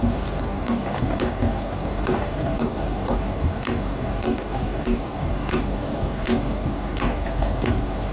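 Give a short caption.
Fingertip poking and pressing into soft, slippery glue-and-gel-toothpaste slime, each poke giving a short sharp click or pop.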